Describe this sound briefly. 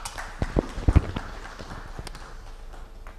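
Clip-on lapel microphone being handled and unclipped from clothing.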